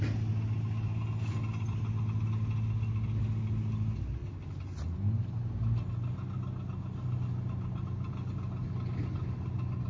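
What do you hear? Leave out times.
An engine running with a steady low hum.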